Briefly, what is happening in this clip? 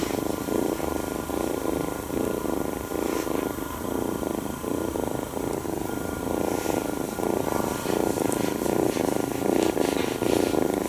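Nine-week-old tabby kitten purring steadily and contentedly while being stroked, a close, continuous purr.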